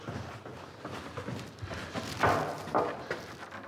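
Footsteps on concrete stairs with a few knocks of a wooden board being carried and set down, the two loudest about halfway through, half a second apart.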